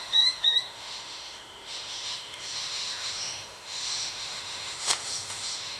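A run of short, high chirping notes, about three a second, in the first second. Then a faint hiss over a steady low hum, with a single sharp click about five seconds in.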